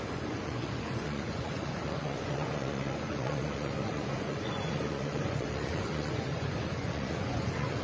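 Steady low engine rumble with wind noise on the microphone, with no distinct events.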